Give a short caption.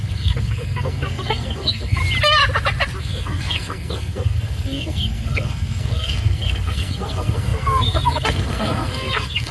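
A flock of chickens clucking in short scattered calls while foraging.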